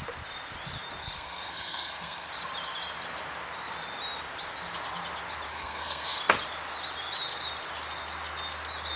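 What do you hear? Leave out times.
Woodland birdsong: many small birds chirping and singing at once, high-pitched and continuous.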